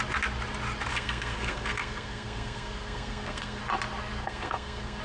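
Scattered light clicks and taps of small steel case screws being picked up and a plastic-bodied spinning reel being handled, over a faint steady hum.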